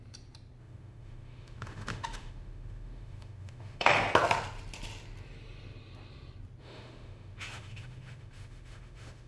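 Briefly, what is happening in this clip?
A thin metal pry tool scraping and clicking against a tablet's metal midframe, with hands handling the frame.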